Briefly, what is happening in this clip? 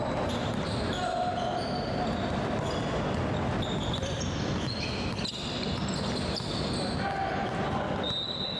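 Basketball being bounced on a hardwood gym court amid players' voices, with short high sneaker squeaks, all echoing in a large hall.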